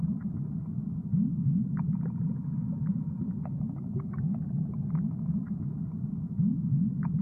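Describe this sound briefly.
Steady low underwater rumble of an aquarium water ambience, flecked with faint scattered clicks.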